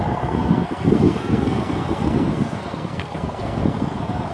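CC 201 diesel-electric locomotive approaching slowly, its engine running, with wind gusting on the microphone.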